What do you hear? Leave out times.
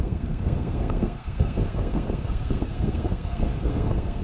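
Wind rushing over an action camera's microphone on a road bike moving at about 35–40 km/h, mixed with tyre and road noise.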